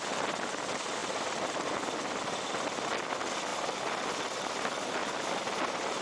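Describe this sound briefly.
Hovering helicopter: a steady, loud rush of rotor and engine noise, heard from the open cabin door with wind on the microphone.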